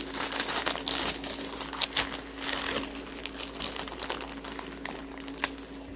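Clear plastic packaging crinkling irregularly as it is handled and folded, with a few sharper crackles in the first half.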